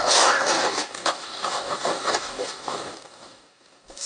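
Hands rummaging through foam packing noodles in a cardboard box, a dense rustling that dies away about three seconds in.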